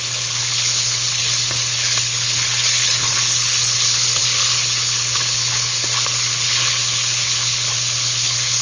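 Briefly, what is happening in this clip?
Bacon sizzling as it fries in a pot, stirred with a spatula, with a few light clicks of the spatula against the pot and a steady low hum underneath.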